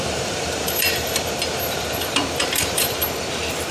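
A few faint metallic clicks and clinks from a hand-thrown railroad switch stand's lever and latch, just after the switch has been thrown, over a low steady rumble.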